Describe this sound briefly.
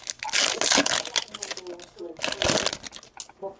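Stack of trading cards being flipped and shuffled by hand: quick card clicks and rustling.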